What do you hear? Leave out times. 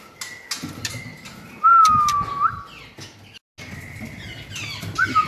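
White-rumped shama whistling.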